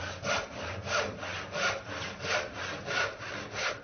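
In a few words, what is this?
hand saw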